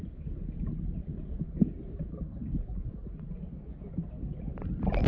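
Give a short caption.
Muffled low rumbling and knocking heard through a camera held underwater against a boat hull.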